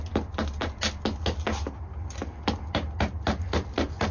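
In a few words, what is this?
hammerstone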